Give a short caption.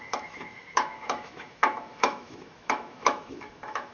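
Ratcheting wrench clicking as a nut is worked loose.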